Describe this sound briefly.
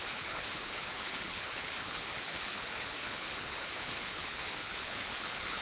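Borewell drilling rig running: a loud, steady hiss of compressed air and spray blowing out of the bore over the rig's engine.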